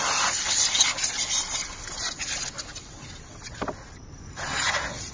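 Compressed air duster hissing in bursts through its straw nozzle, blowing dust out of a CPU heatsink. A long spray trails off about one and a half seconds in, weaker puffs follow, and a shorter spray comes about four and a half seconds in.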